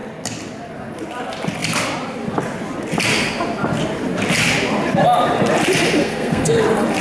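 Finger snaps, repeating at a slow steady beat of about one every second and a half, while an audience joins in snapping along. Voices murmur in the reverberant hall.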